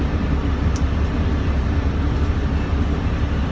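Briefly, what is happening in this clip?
A coach bus's engine running, a steady low drone heard inside the passenger cabin, with a few faint clicks.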